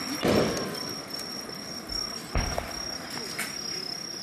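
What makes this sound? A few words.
fireworks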